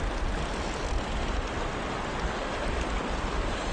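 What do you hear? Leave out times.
Steady rushing of a fast, choppy river current, with wind buffeting the microphone in irregular low gusts.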